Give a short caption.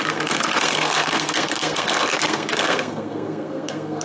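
A plastic candy wrapper crinkling in quick, dense crackles.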